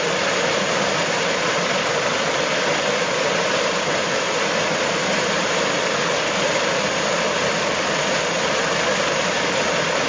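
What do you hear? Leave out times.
Airbus H145 D3 helicopter running on the ground, its twin turboshaft engines and five-bladed rotor giving a steady rush with a faint high turbine whine.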